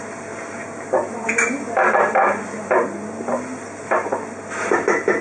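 Kitchen clatter: clinks of dishes and metal utensils and sharp knocks, some briefly ringing, loudest about two seconds in and again near the end, with a chef's knife cutting through duck breast fat onto a wooden cutting board.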